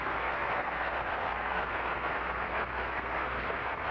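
An audience applauding steadily: a dense, even clatter of many hands clapping.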